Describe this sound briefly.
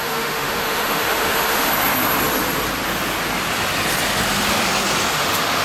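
Road traffic noise.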